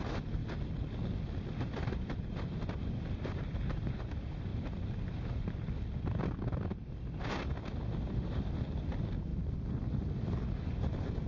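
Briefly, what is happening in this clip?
Wind rushing over the microphone of a camera on a moving motorcycle at road speed. It is a steady dense low rumble with frequent crackling gusts of buffeting.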